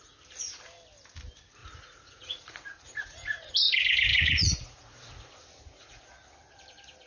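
Common nightingale singing in short phrases of varied high notes that build to a loud, rapid run of repeated notes about halfway through, with a low thump at the same moment.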